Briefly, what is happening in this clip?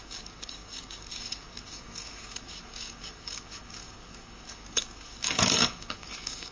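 Scissors snipping through thin card: a run of small, quiet cuts.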